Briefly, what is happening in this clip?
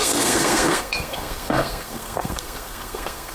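Close-up eating sounds of Neoguri ramen noodles.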